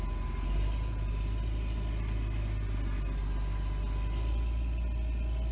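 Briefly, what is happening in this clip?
John Deere self-propelled forage harvester running while chopping corn, heard from inside its cab: a steady deep drone with a constant whine, and fainter higher whines that slowly drift in pitch.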